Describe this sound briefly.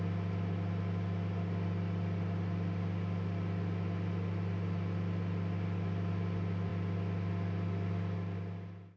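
Microwave oven running.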